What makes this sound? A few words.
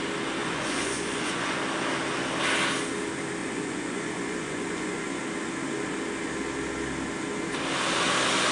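ventilator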